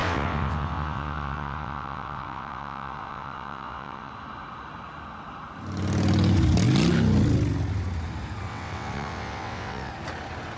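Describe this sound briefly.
Fire trucks responding with sirens over the rumble of their diesel engines.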